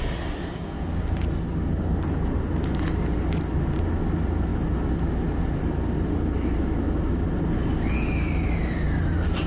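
Electric commuter train standing at a station platform just before departure: a steady low hum from the train's onboard equipment, with a few light clicks and a faint tone gliding downward near the end.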